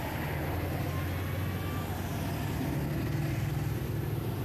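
A motor vehicle's engine running steadily, a low hum that swells a little around the middle.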